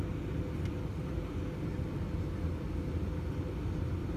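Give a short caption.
Steady cabin noise inside an Airbus A319 airliner on approach: a low, even rumble of the jet engines and airflow with a thin steady hum above it.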